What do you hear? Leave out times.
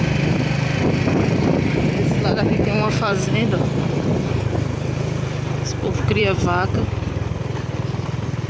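Small motorcycle engine running under way, with wind and road noise rushing over the microphone.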